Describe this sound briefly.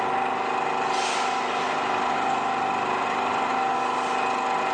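Hydraulic metal scrap baling press's power unit running steadily, a constant hum with a steady whine.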